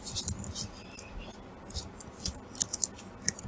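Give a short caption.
Typing on a computer keyboard: quick runs of keystroke clicks broken by short pauses.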